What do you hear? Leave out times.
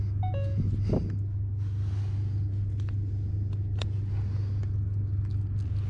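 Steady loud low rumble of wind on the camera's microphone, with faint scrapes and clicks from handling a cuttlefish on stone.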